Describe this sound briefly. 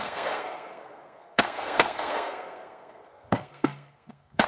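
UR-15, an AR-15-type semi-automatic rifle with a 20-inch barrel and three-chamber compensator, fired in quick pairs and short strings.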